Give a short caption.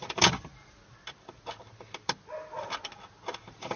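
A hand screwdriver driving a self-tapping screw into plastic dashboard trim: irregular clicks and short knocks of the screw and tool.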